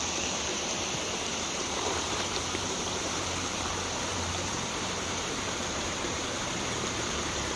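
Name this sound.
stream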